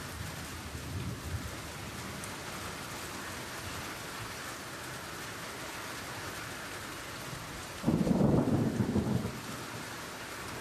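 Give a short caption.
Thunderstorm: steady rain falling on the trees.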